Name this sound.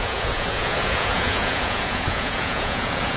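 cliff collapse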